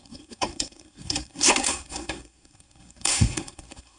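Hard plastic clicks and clatter from a Paw Patrol toy fire truck's launcher being worked by hand. A louder burst of clicks comes about two seconds in, and a single thump a little after three seconds.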